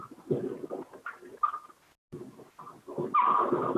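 Dry-erase marker squeaking on a whiteboard while writing: a string of short, separate strokes, with a louder squeak near the end.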